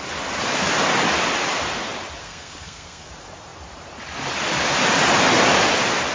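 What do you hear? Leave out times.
Sea waves breaking and washing up the shore.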